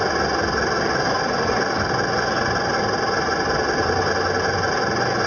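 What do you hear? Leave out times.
Steady idling-engine sound from the RC semi-truck, a low throb that comes and goes under several steady high tones.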